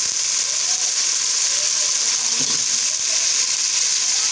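Potato chunks and browned onions frying in hot oil in a cooking pot, a steady sizzle, with a couple of brief knocks as the pieces go in.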